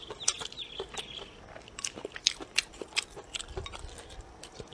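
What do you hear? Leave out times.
Close-up chewing and mouth sounds of someone eating rice with stir-fried green chili peppers, with frequent small sharp clicks throughout as chopsticks tap the bowl.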